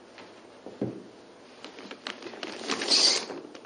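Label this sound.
packaging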